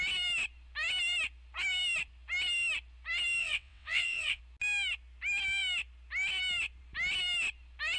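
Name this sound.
animal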